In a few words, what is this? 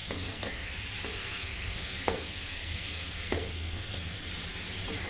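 frying food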